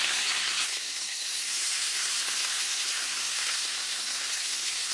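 Seasoned salmon fillets frying in hot oil in a shallow pan, fresh fillets being laid in: a steady sizzle with fine crackling pops.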